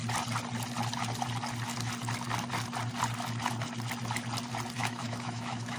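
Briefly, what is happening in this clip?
Wire whisk beating thin, watery kutsinta batter in a plastic bowl: fast, continuous sloshing and splashing with a dense patter of small clicks from the whisk wires.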